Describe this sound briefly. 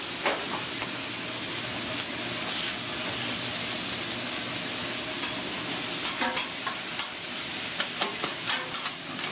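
Shaved ribeye sizzling steadily on a hot flat-top griddle.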